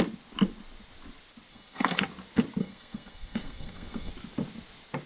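Wooden block being turned by hand down a threaded 5/16-inch eye bolt on top of a plastic bucket: scattered light clicks and scrapes, with a longer scrape about two seconds in.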